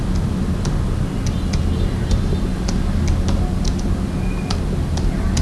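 Computer keyboard keys clicking at an uneven pace, about two strokes a second, over a steady low hum.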